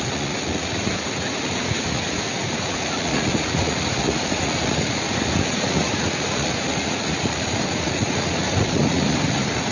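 A fast-flowing river rushing steadily, a low churning noise that swells now and then.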